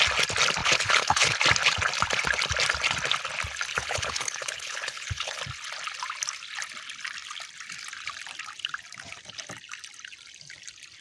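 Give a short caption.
A stream of water pouring and splashing into a muddy puddle at the base of a young kiwi plant being watered.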